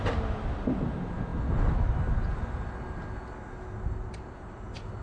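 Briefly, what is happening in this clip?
Wind buffeting the microphone in a heavy low rumble.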